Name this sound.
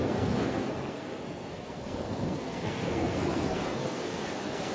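rushing noise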